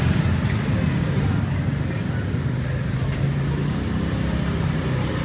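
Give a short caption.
Low, steady rumble of motor traffic, slowly fading away.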